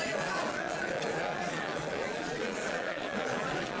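Audience chatter in a hall: many people talking at once, a steady murmur of conversation with no single voice standing out.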